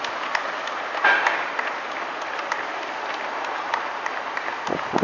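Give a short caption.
Sparse clapping from roadside spectators as race runners go by, over a steady outdoor background hiss.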